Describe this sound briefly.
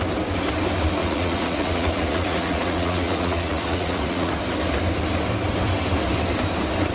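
Narrow-gauge steam train rolling along: a steady low rumble of the carriage wheels on the track, with rail-joint clickety-clack.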